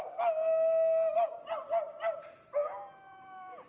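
A man imitating a dog, howling in long drawn-out wails: one long howl that wavers near the end, then a second shorter howl a little before three seconds in that drops in pitch as it ends.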